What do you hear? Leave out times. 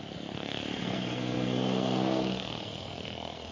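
Road traffic: engines of passing motor vehicles running over steady road and wind noise.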